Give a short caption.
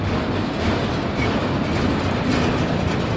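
Freight train of autorack cars rolling past close by: steady rumble and clatter of steel wheels on the rails.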